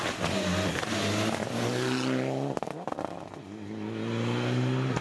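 Mitsubishi Lancer Evolution rally car's turbocharged four-cylinder engine accelerating hard, its pitch rising. It drops sharply with a burst of crackles about two and a half seconds in, rises again, and lifts off with more crackles near the end.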